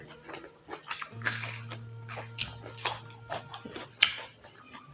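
Close-miked chewing and crisp crunching of raw vegetables and rice eaten by hand, with a string of short crackles, loudest about one and a half seconds in and again near four seconds.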